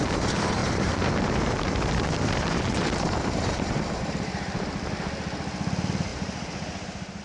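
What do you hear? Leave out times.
Indoor hire go-kart running at speed, heard onboard with wind noise on the microphone; its pitch rises and falls through the corners and straights.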